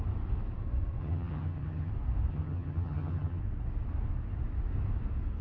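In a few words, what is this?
freight train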